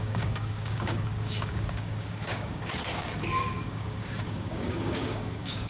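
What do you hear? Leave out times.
Metal clanks and rattles of a wire dog kennel's panels and gate being handled and shut.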